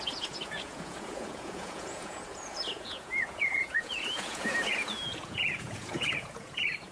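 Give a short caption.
Small birds chirping in short, scattered calls over a faint steady hiss.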